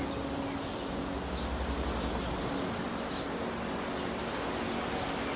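Ocean surf: a steady wash of breaking waves and foam running over the shore, with short high bird chirps repeating every second or so.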